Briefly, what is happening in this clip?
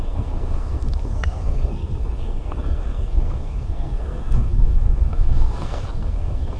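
Outdoor lakeside ambience: a steady low wind rumble on the microphone.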